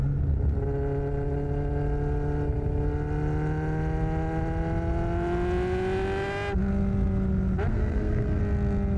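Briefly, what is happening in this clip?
Kawasaki Z1000's inline-four engine running loud through a MIVV Double Gun exhaust, whose short silencers hold only simple dB-killer constrictions, heard from the bike at road speed. The engine note holds steady and climbs slowly in pitch, with a few abrupt jumps and dips.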